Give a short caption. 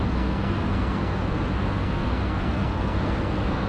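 Motorcycle engine running steadily at cruising speed, under heavy, even wind and road noise, inside a long road tunnel.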